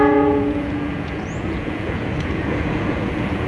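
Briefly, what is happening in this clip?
Diesel locomotive hauling a passenger train sounds three blasts on its multi-tone horn as it approaches.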